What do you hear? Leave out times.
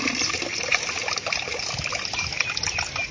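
Water from a hand pump's spout splashing into a trough.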